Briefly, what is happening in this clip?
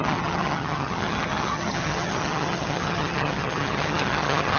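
Steady city street traffic noise.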